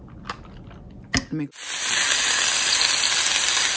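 A few faint clicks, then, just under two seconds in, a sudden start of food sizzling loudly and steadily as it fries.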